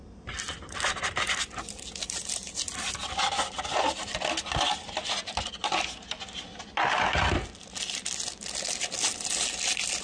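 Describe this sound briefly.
Packaging being handled and unwrapped: a few sharp clicks.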